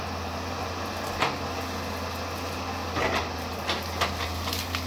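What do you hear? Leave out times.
Caterpillar 320C excavator's six-cylinder diesel engine running steadily under working load, with scattered sharp cracks and snaps of branches breaking as the bucket tears into brush and small trees.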